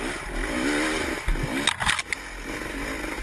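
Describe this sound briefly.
Enduro dirt bike engine revving up and down under load as it climbs over rough ground.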